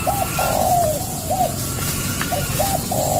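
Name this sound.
dove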